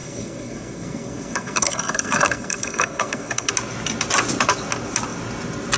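Typing and key clicks on a laptop keyboard: a quiet start, then a quick irregular run of clicks from about a second in that stops shortly before the end.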